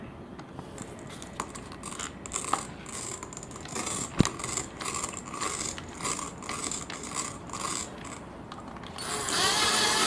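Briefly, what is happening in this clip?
Craftsman drill with a 1/4-inch tile bit boring through tile.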